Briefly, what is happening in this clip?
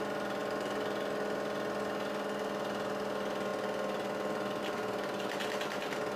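Steady mechanical whir and rapid clatter of an 8mm film projector running.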